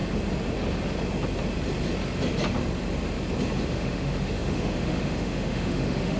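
Diesel railcar running, heard from inside the passenger cabin: a steady low engine drone mixed with the rumble of wheels on the rails.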